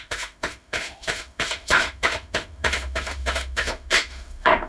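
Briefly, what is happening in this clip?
A deck of tarot cards being shuffled by hand, in three long runs of rapid papery flicks with several single sharp card snaps between them.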